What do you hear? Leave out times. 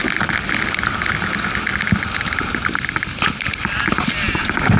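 Snowboard sliding over fresh snow: a steady crackling hiss full of small clicks and scrapes.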